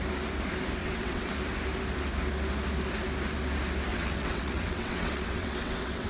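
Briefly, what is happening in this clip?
A passenger ferry's engines and propellers running steadily: a deep rumble with a steady hum over it, under the rush of churning propeller wash.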